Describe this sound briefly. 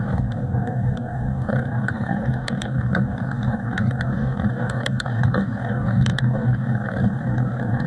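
Bicycle riding over a snowy trail: steady rolling noise, with sharp clicks and rattles from the bike coming in clusters throughout.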